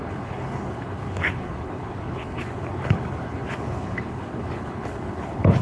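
An X-Acto knife working along a bonded red-and-black power wire, with light scrapes and clicks as the blade splits the two conductors apart. One sharp knock sounds about five seconds in.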